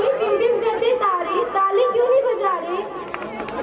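Several high-pitched voices talking over one another, crowd chatter with no single clear speaker.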